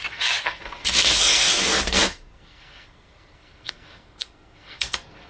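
A strip of fibreglass-reinforced filament tape being pulled off its roll: a harsh ripping noise lasting just over a second, about a second in, followed by a few light taps and clicks as the strip is handled.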